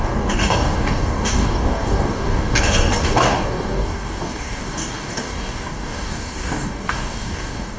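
Meat sizzling on a steel teppanyaki griddle, with metal spatulas scraping and clinking against the hot plate several times; the loudest clink comes about three seconds in.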